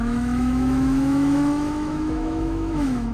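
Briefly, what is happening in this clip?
Volkswagen Golf R32's VR6 engine accelerating, heard from inside the cabin: its pitch climbs and drops back at an upshift.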